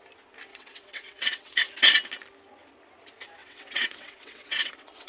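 Knife blade clinking against a stainless steel plate as green chilies are cut into pieces: about six sharp clinks, irregularly spaced, the loudest about two seconds in. A faint steady hum runs underneath.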